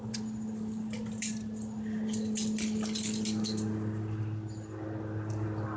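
Twigs and leaves rustling and crackling as a young cat clambers through a tree's branches, loudest in a flurry of sharp clicks about two and a half to three and a half seconds in, over a steady low hum.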